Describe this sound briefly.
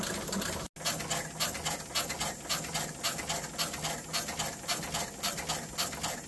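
Small reciprocating steam engine of a steam launch running with a fast, even mechanical beat.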